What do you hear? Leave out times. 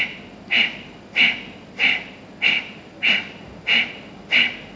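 Kapalbhati pranayama breathing.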